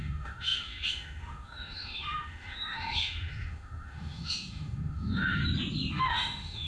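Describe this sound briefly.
Several small birds chirping and twittering, short quick calls repeating throughout, over a low steady rumble.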